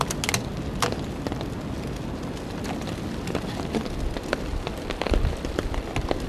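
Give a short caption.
Steady rain falling.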